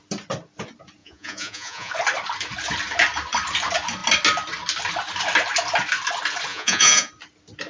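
Metal spoon stirring ayran in a ceramic bowl, scraping and clinking against the sides for several seconds, with one sharp ringing clink of the spoon on the bowl near the end.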